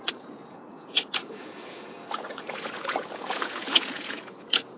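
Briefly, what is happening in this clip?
Scattered sharp knocks and clicks over a steady wash of water and wind as a hooked bass is fought beside a bass boat and brought to the landing net.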